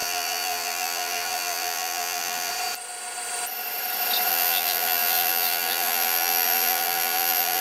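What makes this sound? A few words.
stand mixer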